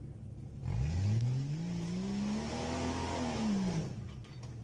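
A 4x4 SUV's engine revving hard as it climbs a steep rock ledge: about a second in the pitch rises for two seconds, then falls away as the throttle comes off, with a loud rushing hiss alongside. A few sharp knocks follow near the end.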